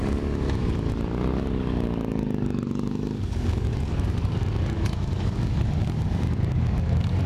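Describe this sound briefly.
A column of motorcycles riding past one after another, their engines running and revving.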